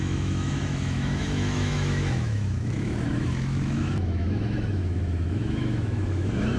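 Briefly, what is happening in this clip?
Can-Am XMR ATV's V-twin engine running under the rider, revving up and easing off several times as it is ridden through mud.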